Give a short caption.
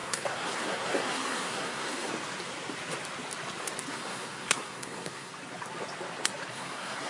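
Wood fire burning with a steady hiss and a few sharp crackling pops, about three in all.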